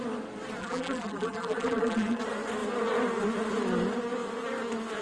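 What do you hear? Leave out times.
Many honeybees buzzing together at a hive: a steady, dense hum that swells and eases a little in loudness.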